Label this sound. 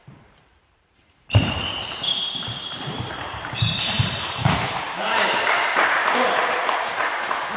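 applause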